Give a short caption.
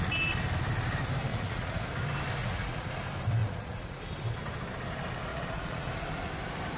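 Street traffic moving through floodwater: engines of auto-rickshaws, motorbikes and cars running over a steady rumble.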